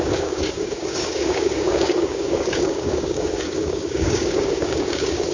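Wind buffeting the microphone of a handlebar-mounted camera while a bicycle rolls along a concrete road: a steady, even hum with an irregular low rumble underneath.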